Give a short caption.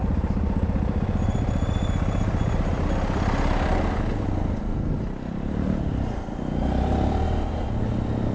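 Motorcycle engine running under way as the bike rides along, its pitch rising and falling with throttle and gear changes.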